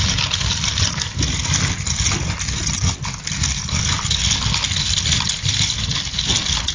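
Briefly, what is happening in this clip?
Plastic Lego Technic linkages and gears of a galloping-horse model clattering as its legs cycle: a steady stream of small clicks.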